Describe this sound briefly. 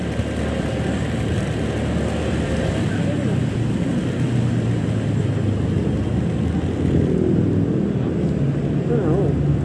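Honda Click 125 scooter's single-cylinder engine running while riding, mixed with wind noise on the handlebar-mounted microphone: a steady low rumble with a few short rising and falling pitch sweeps.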